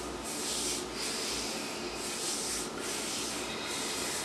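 Hands rubbing oil into the soles of bare feet: a soft, steady rubbing hiss of skin on skin that swells and dips with each stroke, a little more often than once a second.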